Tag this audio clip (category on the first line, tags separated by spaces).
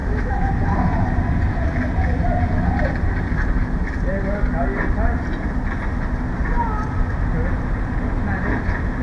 Soundscapes > Nature
phenological-recording raspberry-pi field-recording alice-holt-forest nature soundscape Dendrophone sound-installation artistic-intervention weather-data modified-soundscape natural-soundscape data-to-sound